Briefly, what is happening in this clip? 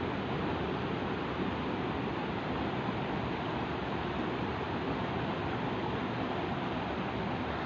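Rocky mountain river rushing steadily over boulders and small cascades.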